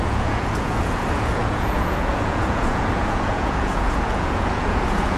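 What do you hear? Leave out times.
Steady low rumble of road traffic and city background noise.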